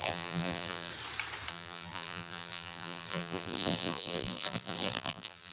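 Rustling and crackling of leaves and twigs in a quick cluster of sharp clicks about three and a half seconds in, as someone moves through dense undergrowth, over a steady high drone of forest insects.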